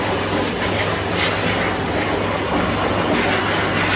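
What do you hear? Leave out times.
Hose-type pet grooming blower dryer running steadily, its air blast rushing through a small dog's damp coat to dry it; the hiss swells and eases as the nozzle is moved over the fur.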